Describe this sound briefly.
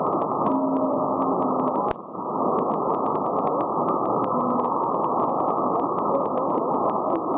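Shortwave receiver tuned to 6180 kHz giving a steady, muffled hiss of band noise with frequent crackling static clicks and faint passing tone fragments.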